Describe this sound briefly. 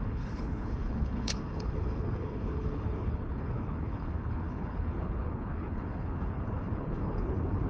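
Steady low outdoor rumble without speech.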